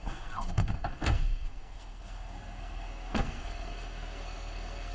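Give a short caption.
Rear door of a Jeep Wrangler Unlimited: a run of clicks and knocks as it is opened and climbed through.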